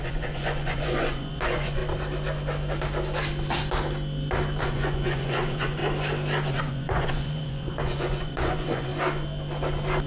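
Chalk scratching and tapping on a chalkboard as a sentence is written out in short irregular strokes, over a steady low hum.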